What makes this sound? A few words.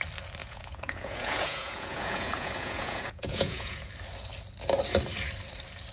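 frying oil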